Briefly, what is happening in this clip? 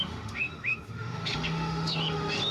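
Lesser green leafbird (cucak ijo mini) singing a fast, busy stream of high, varied chirps and twitters, without pause.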